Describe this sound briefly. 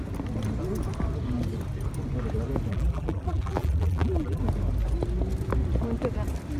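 Horses' hooves clip-clopping at a walk, with people talking at the same time.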